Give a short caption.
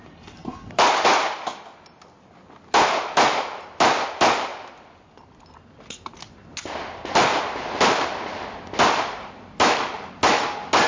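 Springfield Armory XD 9mm pistol firing string after string of shots in quick pairs and short bursts.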